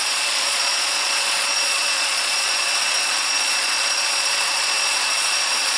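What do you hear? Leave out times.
Festool Domino joiner running with its dust extractor drawing through the hose while cutting mortises: a steady whine over a rushing noise.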